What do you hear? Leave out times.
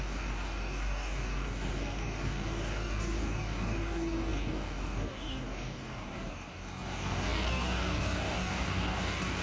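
Heavy diesel farm machinery running during maize silage chopping, forage harvesters and tractors, with a steady deep engine drone.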